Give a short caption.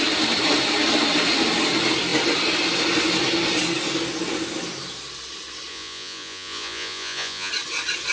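Chopped tomato sizzling as it goes into hot oil in a pressure cooker, with a ladle clicking as it stirs.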